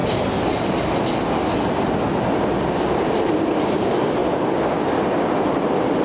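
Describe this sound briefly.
SEPTA subway trains running through an underground station: a steady loud rumble of cars and wheels on the rails.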